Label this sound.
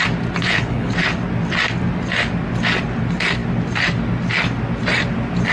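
pepper mill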